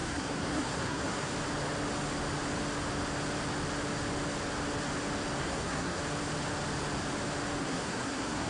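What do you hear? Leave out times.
Radio-controlled P-51 model plane's motor and propeller running at a steady high throttle, heard up close from the nose-mounted camera, with one steady tone over a constant rush of wind and propeller noise.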